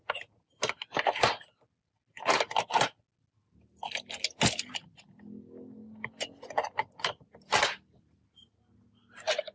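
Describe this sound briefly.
Irregular clicks, taps and light clatter of small hard parts being handled.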